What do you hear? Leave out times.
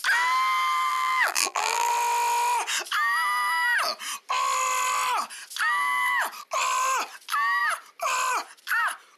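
A person screaming in a high voice: several long, held screams.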